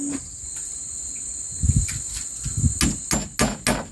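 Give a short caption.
Insects trilling steadily in the forest with a few short bird chirps.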